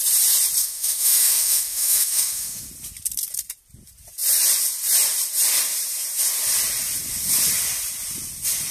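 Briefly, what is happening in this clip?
Dry leaves rustling and scraping as a long stick rakes them across a cave floor, in repeated sweeping strokes with a few short pauses.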